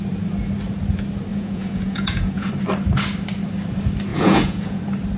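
Light clicks and taps of a small screwdriver and parts being handled on a model locomotive chassis, with a brief soft rush of noise a little past the middle and a couple of sharper clicks near the end, over a steady low hum.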